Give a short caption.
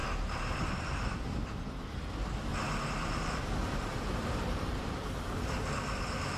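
Bus engine running and road noise heard from inside the driver's cab while the bus moves slowly in heavy traffic.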